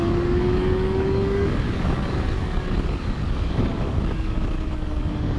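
Kawasaki ZX-6R 636's inline-four engine under way, its note rising gently for the first couple of seconds. It then falls gently toward the end as the bike slows, all over a steady rush of wind and road noise.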